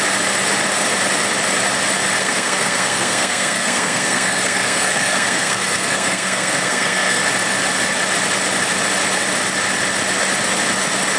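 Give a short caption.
Cold start of a Toyota 1FZ-FE 4.5-litre straight-six.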